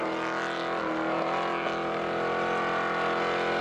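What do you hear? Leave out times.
Off-road vehicle's engine revving hard under heavy load while climbing a snowy hill, its pitch swinging up and down again and again as the wheels spin and grip.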